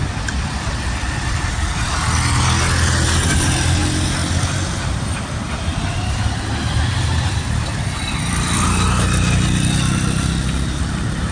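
Road traffic passing on a street: steady engine rumble and tyre noise, with two vehicles swelling past, one about two and a half seconds in and another about nine seconds in.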